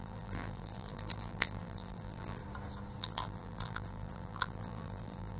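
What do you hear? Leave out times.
Scattered small clicks and scrapes of a metal tool prying and wiggling at the foot contact inside an LED bulb's E27 screw base.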